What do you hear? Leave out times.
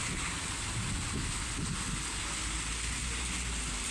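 Rain falling on a town street, with cars and vans driving past on the wet road.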